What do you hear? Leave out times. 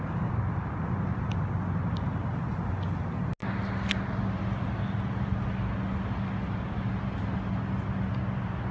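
Steady low motor drone under a rushing hiss.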